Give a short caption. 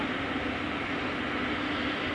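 Steady drone of aircraft on an airport apron.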